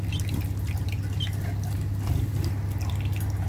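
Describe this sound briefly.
Small electric pet drinking fountain running: water trickling and dripping from its flower-shaped spout into the basin over a steady low pump hum.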